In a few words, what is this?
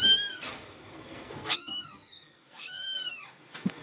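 kitten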